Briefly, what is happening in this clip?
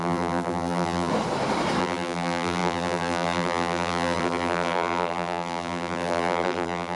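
Diesel-electric locomotive hauling a passenger train past at speed.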